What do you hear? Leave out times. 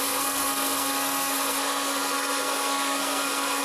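A steady motor hum runs throughout.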